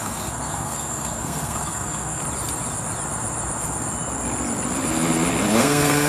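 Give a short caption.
Steady low outdoor hum with scattered clicks and knocks while the RC jet ski is handled.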